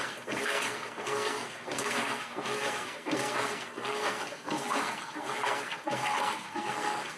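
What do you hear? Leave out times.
Whirlpool WTW4800 belt-drive top-load washer agitating a full tub of laundry. Water sloshes and swishes in a steady, even rhythm with each stroke of the agitator, over a faint steady whine.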